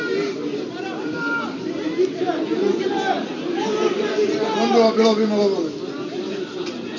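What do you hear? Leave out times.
Several overlapping voices calling and chattering at a distance on an open football ground, none clear enough to make out words.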